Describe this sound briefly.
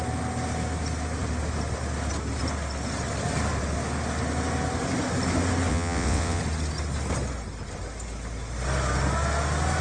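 Old military jeep's engine running steadily under way on a dirt track, heard from inside the open vehicle, with road and wind noise over a deep drone.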